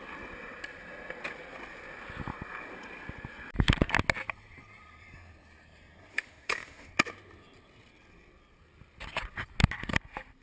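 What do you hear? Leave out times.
Skateboard wheels rolling over concrete.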